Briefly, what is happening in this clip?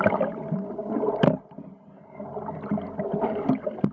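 Underwater sound picked up through a camera housing: water swirling and gurgling, a steady low hum, and frequent sharp clicks and knocks on the housing.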